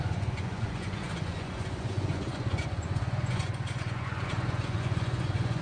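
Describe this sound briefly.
Motorbike engine of a Cambodian tuk tuk running steadily in city traffic, heard from the passenger carriage.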